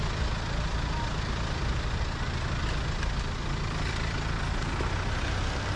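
Steady low rumble of a bike ride along a city street: wind on an action camera's microphone mixed with road traffic.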